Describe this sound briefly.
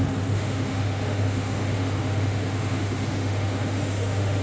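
Spray painting.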